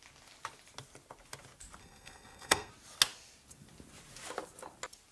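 Light handling noises: scattered soft clicks and taps, with two sharper clicks about half a second apart near the middle.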